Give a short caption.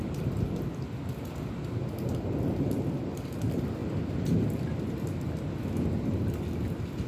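Thunderstorm: low rolling thunder rumbling on and on, with rain falling.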